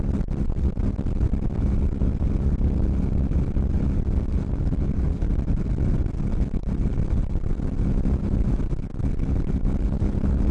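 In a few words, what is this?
motorcycle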